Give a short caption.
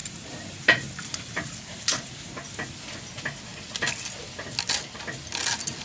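Green peas being shelled by hand, the pods cracking open and the peas clinking and rattling into a stainless-steel bowl in irregular bursts of small clicks.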